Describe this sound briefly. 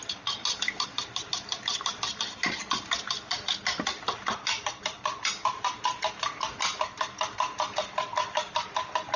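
A metal fork whisking rapidly in a stainless steel bowl.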